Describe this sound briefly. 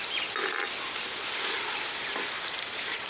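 Country-chicken pieces frying in oil and masala in a clay pot, a steady sizzle, with a few sharp knocks of the stirring spoon.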